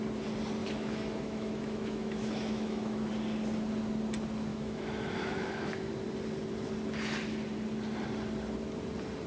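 Steady low machine hum held at two fixed pitches, with a few short scuffing or rustling noises scattered through it.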